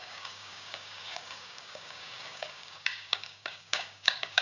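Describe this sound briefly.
Ground spice paste sizzling in hot oil in a wok.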